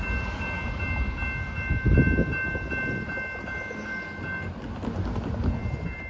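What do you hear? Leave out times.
Grade-crossing warning bell ringing steadily.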